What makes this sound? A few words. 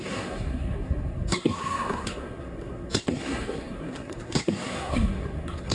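rifle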